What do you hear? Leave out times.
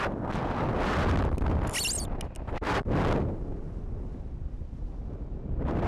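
Loud, gusting wind buffeting the action camera's microphone in the airflow of a tandem paraglider in flight, rising and falling in surges.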